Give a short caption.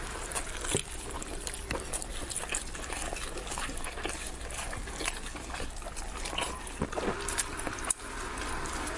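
Close-miked, wet, sticky squelching and tearing as a spicy braised pork elbow is pulled apart by gloved hands, mixed with chewing and mouth sounds. Many small sharp clicks and smacks run through it without a break.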